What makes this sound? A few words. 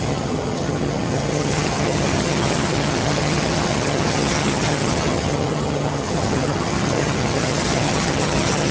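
ocean waves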